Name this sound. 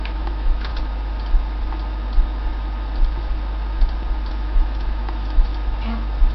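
ticking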